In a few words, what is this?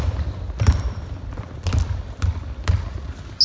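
basketball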